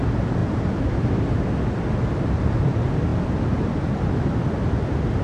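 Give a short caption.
A forest stream running over rocks: a steady, even rush of water.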